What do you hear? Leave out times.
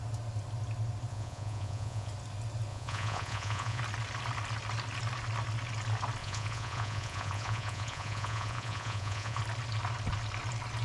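Cornflake-crumbed Scotch eggs frying in oil in a frying pan, the oil bubbling and sizzling with fine crackles, over a steady low hum.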